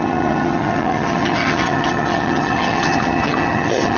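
Pages of a picture book rustling softly as it is handled and turned, with a light tap about three and a half seconds in, over a steady background hum.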